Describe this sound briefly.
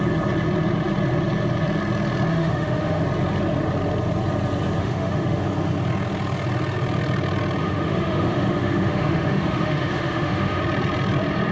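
MD 500 helicopter hovering overhead with a tree-trimming saw boom slung beneath, its turbine and rotor running steadily at an even pitch.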